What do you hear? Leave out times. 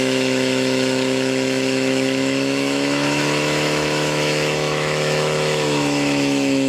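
Portable fire pump's engine running low.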